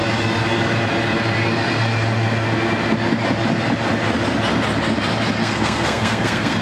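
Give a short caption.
Double-stack intermodal freight train's well cars rolling past: a steady rumble of steel wheels on the rails, with a low steady hum underneath.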